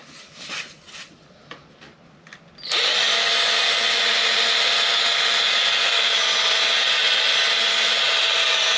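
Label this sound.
drill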